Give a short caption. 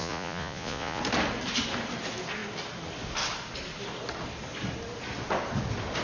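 Scattered knocks, clicks and rustles of people moving and handling hymnals in a large, echoing hall.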